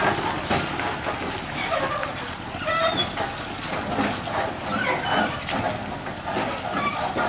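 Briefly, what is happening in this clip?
Heavy Volvo FM tractor unit with a loaded lowboy trailer driving past and pulling away, a steady low rumble that slowly fades, with many short high-pitched chirps scattered over it.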